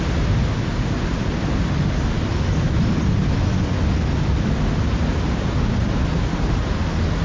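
Steady low rumble of wind buffeting the microphone, with no distinct events.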